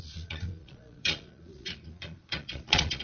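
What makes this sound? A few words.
knocking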